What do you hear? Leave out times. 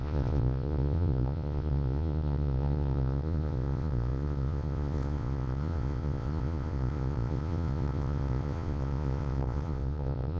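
Motorcycle engine running steadily while riding, a constant low hum under a steady rushing noise.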